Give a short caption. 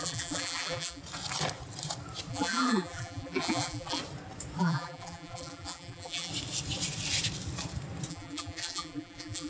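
A pancake sizzling in a cast-iron skillet.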